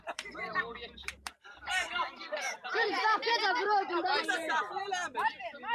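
Several young men's voices talking and calling out over one another, with a few short clicks about one and a half seconds in.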